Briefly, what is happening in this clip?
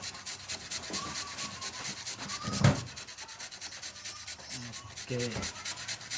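Fresh turmeric root being grated on a small metal hand grater, its tip resting on a plastic cutting board: quick, even rasping strokes.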